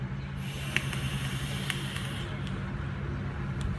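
Vape atomizer on a VooPoo Drag box mod hissing as it is fired during a long drag, for about two seconds, with a few faint clicks.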